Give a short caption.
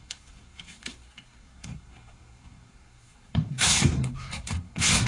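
Handling noise: a few faint ticks.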